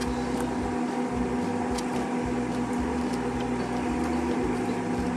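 A steady low hum runs throughout, with a few light clicks of plastic pieces from a toy train set being handled and fitted together as its bridge supports are set up.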